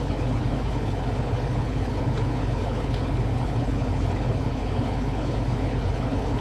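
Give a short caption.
Egg rolls shallow-frying in oil in a nonstick pan: a steady sizzle over a low hum, with a few faint clicks from tongs and a spatula.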